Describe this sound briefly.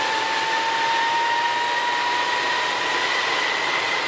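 Small model axial-flow jet engine running with a steady rushing roar as it accelerates toward self-sustaining speed.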